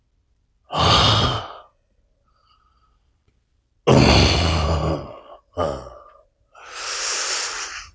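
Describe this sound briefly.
A man's heavy, breathy sighs.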